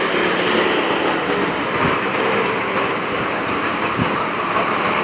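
Chicken cutlets frying in a deep fryer: hot oil sizzling steadily with a fine crackle.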